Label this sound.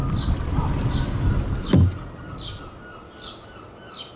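bird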